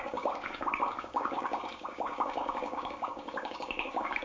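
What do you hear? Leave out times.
Water bubbling in a dense, even stream of many small bubbles gurgling and popping.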